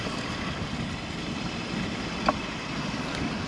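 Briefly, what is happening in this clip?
Steady wind noise on the microphone.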